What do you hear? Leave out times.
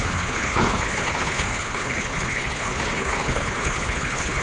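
Vehicle engine idling steadily.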